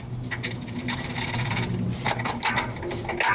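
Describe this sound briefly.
Socket ratchet wrench clicking in quick bursts as the bow attachment bolts of a combination bandsaw are turned, with small metal clinks of the hardware.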